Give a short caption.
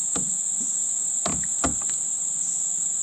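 A steady, high-pitched chorus of summer insects trilling, with a few faint clicks and taps scattered through it.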